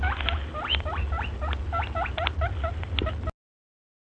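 Rabbit squeaking: a fast series of short high squeaks, about four or five a second, over a low rumble. It cuts off suddenly about three and a half seconds in.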